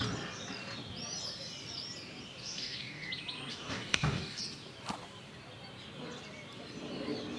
Via S. Francesco, Serra De Conti AN, Italia - lunchtime soundscape
You can hear cooking sounds and some fragments of conversation of a mother and her children an house near the recording spot and the church bells far away. Many bird sounds too that surround the place.
(binaural: dpa into Zoom H6)
Serra De Conti AN, Italy, 26 May 2018